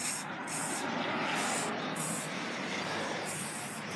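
Aerosol spray paint can of white paint hissing in about five short bursts as a smiley face is painted onto a wooden board, over a steady low rush.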